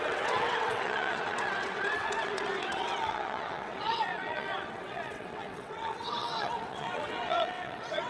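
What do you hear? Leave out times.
Crowd in a large arena: a steady hubbub of many voices.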